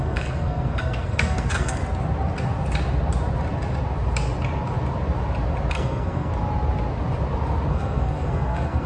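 Irregular sharp plastic clicks and knocks as a snap-on trigger handle is worked onto an aerosol spray paint can, over a steady low hum.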